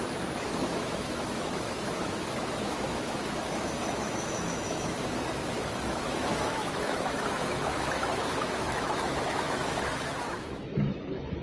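Mountain stream rushing over rocks, a steady noise of flowing water. About ten and a half seconds in it drops to a quieter, duller sound.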